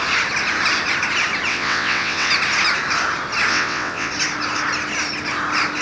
Walking on the river Seine bank, we disturbed a huge crows and jackdaws group.
Vernou-la-Celle-sur-Seine, France